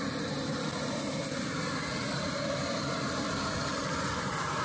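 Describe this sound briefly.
Small gas turbine of a large radio-controlled BAe Hawk model jet running at low power while the model taxis, a steady high whine over a continuous rushing noise.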